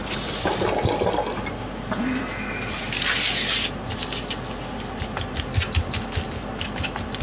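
Bare hands working pieces of raw fish in a foam tray: soft wet squishing with many small sticky clicks. A brief hissing rush is heard about two and a half seconds in.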